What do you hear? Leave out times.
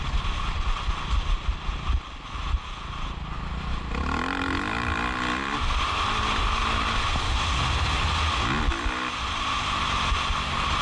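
Motocross bike engine revving hard and dropping off again and again as the throttle is worked, with clattering and heavy low thumps.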